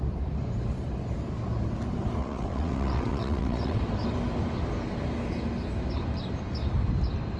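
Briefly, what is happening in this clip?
Street traffic.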